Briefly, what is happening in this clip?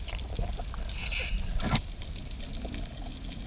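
Underwater ambience as an action camera in its housing picks it up: a steady low rumble of moving water with a few sharp clicks.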